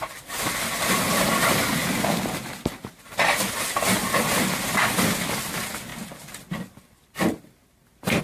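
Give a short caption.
Dried golden raisins rattling and pattering down as strings of hanging grape clusters are beaten with a wooden stick, a dense run of small knocks and rustles.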